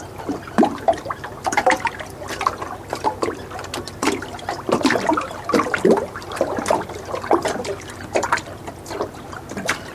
Lithuania, Dusetos, on the brewery pontoon
pontoob footbridge at the local brewery
16 May